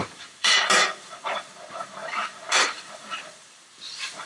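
Spatula scraping and knocking against a skillet while mushrooms are stirred and pushed into the pan's corners. There are two sharp scrapes close together about a second in, and another a little later.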